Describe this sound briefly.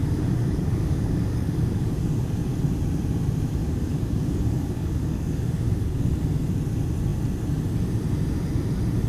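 Steady low-pitched cabin noise inside a Boeing 747 descending on approach to land: engine and airflow noise, even throughout with no distinct events.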